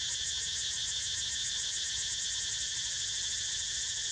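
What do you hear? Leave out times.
Cicadas droning in a steady, high chorus.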